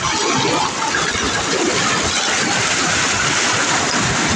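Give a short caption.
Shallow seawater washing and trickling over a rocky shore, with splashing as a fishing net is pulled through the water.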